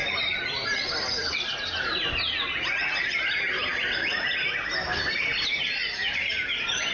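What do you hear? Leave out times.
Many caged white-rumped shamas (murai batu) singing over one another in a dense, continuous chorus of loud whistles and warbles.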